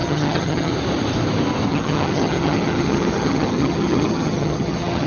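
A heavy vehicle engine running steadily, a low, even noise.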